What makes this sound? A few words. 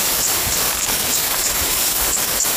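insects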